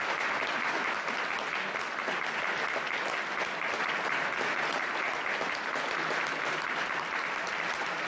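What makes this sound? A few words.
audience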